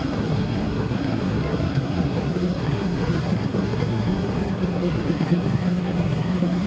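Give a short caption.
Robinson R22 helicopter's piston engine and rotor running steadily while it hovers low over its landing pad just before setting down, heard from inside the cabin. A steady drone with a faint high whine above it.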